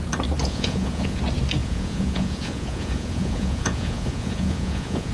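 Fly-tying thread being wrapped around a hook and lead eyes in a vise: faint, irregular small clicks and ticks from the hands and tools at the hook, over a low steady hum.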